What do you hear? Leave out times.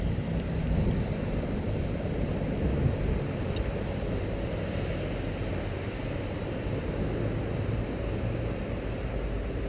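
A steady low rumble of background or handling noise.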